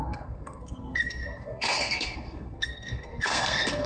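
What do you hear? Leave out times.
Badminton rally: several sharp racket hits on the shuttlecock and short squeaks of court shoes on the court mat, over the steady murmur of a large sports hall.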